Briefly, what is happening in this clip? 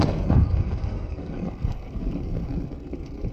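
Mountain bike rolling.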